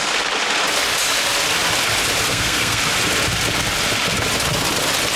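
Concrete pouring from a skip down into a bored pile's casing, a steady rain-like rush.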